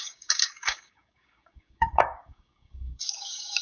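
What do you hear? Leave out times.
A knife saws through stacked slices of soft white sandwich bread to trim off the crusts.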